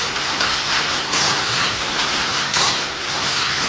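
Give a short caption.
Steady rain: an even hiss with many small drop ticks throughout.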